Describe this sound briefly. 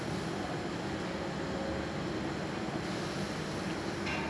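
Steady mechanical roar with a low hum from commercial kitchen equipment.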